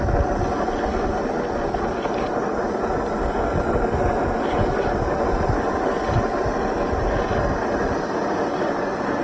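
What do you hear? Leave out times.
1/10 scale RC crawler on an MST CFX chassis, with a 540 23-turn brushed electric motor, driving over gravel: a thin, shifting whine from the motor and gearbox over a rough low rumble.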